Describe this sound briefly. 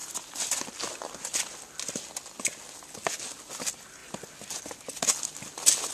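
Footsteps of several people walking down stone steps and onto a gravel-strewn path: irregular hard heel clicks.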